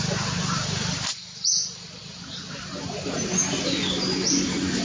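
Forest ambience: a single sharp click about half a second in, after which a steady low hum drops away. Short, high bird chirps follow: one loud just after the click, then a few fainter ones.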